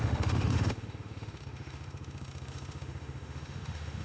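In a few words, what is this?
motorbike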